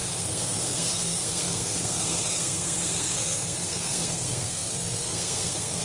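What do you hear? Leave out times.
Gravity-feed spray gun hissing steadily as it sprays a wet coat of Cerakote.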